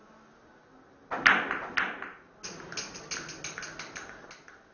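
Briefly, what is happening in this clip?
Billiard balls on a carom table: a few faint taps.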